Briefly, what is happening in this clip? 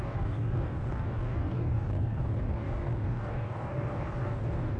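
Steady low rumbling noise of wind and surf on an outdoor webcam microphone.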